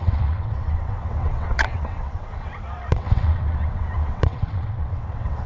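Distant fireworks bursting: four sharp bangs spaced roughly a second and a half apart, over a steady low rumble.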